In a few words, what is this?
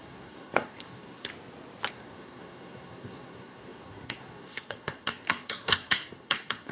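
spoon and bowl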